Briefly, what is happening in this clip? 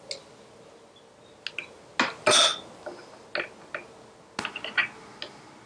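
Hammer blows on a steel drift, knocking a wheel bearing out of a BSA Bantam rear hub.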